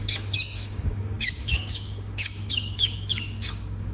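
Baby squirrels squeaking: about a dozen short, high-pitched chirps, each falling in pitch, in quick runs of three or four.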